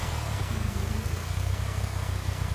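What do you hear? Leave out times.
Toyota rock buggy's engine working under load as it crawls up a rock ledge.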